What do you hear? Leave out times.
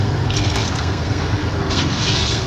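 Coconut milk poured onto glutinous rice in a steamer tray, with soft wet splashing.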